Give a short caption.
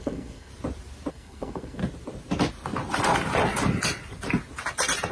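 Handling of a large hardcover picture book, mostly very quiet.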